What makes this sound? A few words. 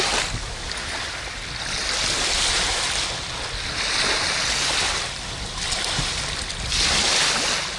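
water waves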